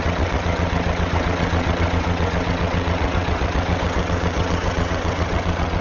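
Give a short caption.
A vehicle engine idling steadily with an even low throb.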